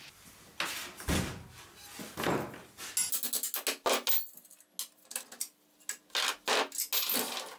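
Metallic clinks and clicks of a bench grinder being taken apart: a wrench on the arbor nut, and steel flanges and the nut knocked and set down on a wooden bench. They start about three seconds in, after a few dull thuds.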